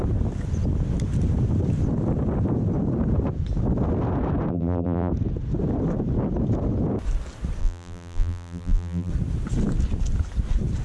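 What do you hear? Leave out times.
Wind buffeting the microphone with a loud, uneven low rumble, and footsteps crunching over broken brick and concrete rubble.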